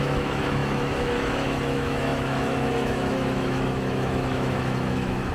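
Pickup truck's engine running steadily with tyre and road noise as it drives over a rutted, muddy dirt road.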